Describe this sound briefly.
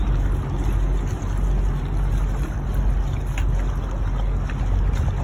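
Sailboat's engine running steadily as the boat motors along with its sails furled: a low, even hum under water and air noise.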